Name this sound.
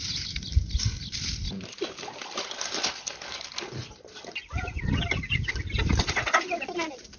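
chicken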